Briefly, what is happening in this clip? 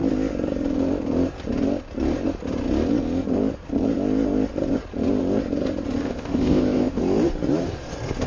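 Enduro dirt bike engine heard from on board, revving up and down as the bike is ridden over a rocky track, with clattering knocks from the bike over the stones.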